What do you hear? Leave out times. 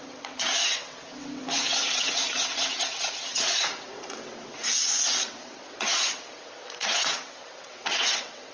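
Wire balloon whisk scraping and clinking against a stainless steel bowl while mixing egg yolks into a thick pandan cake batter.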